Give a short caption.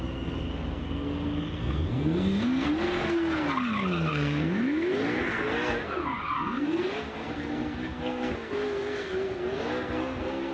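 Supercar engines idling.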